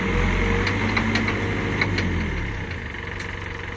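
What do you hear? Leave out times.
Caterpillar backhoe loader's diesel engine working the hydraulics as the boom lifts the bucket out of the drain and folds up.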